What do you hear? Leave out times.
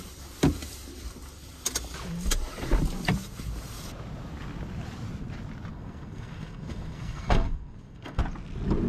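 A car driving, with a steady low rumble of engine and road noise and a few sharp knocks.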